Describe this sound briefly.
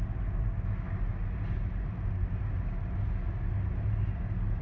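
Caterpillar E-series excavator's diesel engine idling steadily, heard from inside the cab as an even low rumble.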